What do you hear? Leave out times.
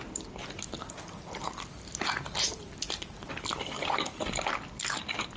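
Close-miked chewing and biting of steamed manti (meat dumplings): soft, wet mouth sounds with many small clicks.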